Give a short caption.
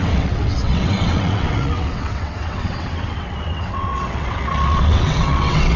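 Fire department aerial ladder truck's diesel engine running as it maneuvers at low speed, its pitch rising and falling, with a hiss of air brakes.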